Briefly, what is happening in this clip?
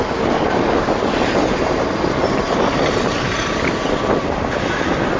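Steady street traffic and wind noise, heard from a vehicle travelling along a town road.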